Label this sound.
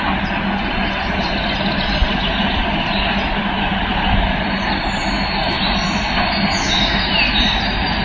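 ambience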